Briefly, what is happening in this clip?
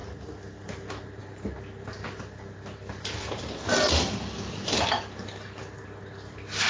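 Wire racks of a Whirlpool dishwasher rolling out, loaded with dishes.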